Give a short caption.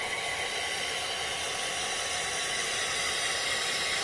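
Handheld hair dryer running steadily.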